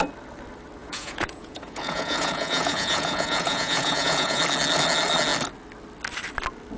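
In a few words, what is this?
sewing machine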